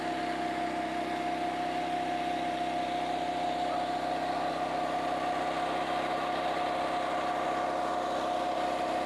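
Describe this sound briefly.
Engine-driven fire pump running at a steady speed, with a steady whine over the engine hum.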